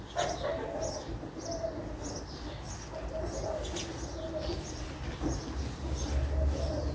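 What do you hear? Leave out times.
Small birds chirping: many short, high chirps repeating, with lower calls now and then beneath them.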